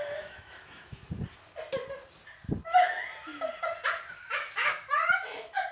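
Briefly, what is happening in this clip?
People laughing and giggling in repeated bursts.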